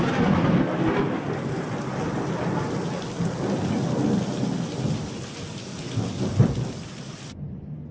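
Thunderstorm: a loud thunder crash at the start rolls on over heavy rain, with another sharp crack about six and a half seconds in. Near the end the sound drops to a muffled low rumble.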